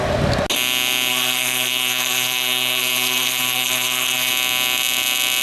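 AC TIG welding arc on aluminum, struck suddenly about half a second in and then buzzing steadily, as the arc is restarted at the end of a bead to remelt the crater.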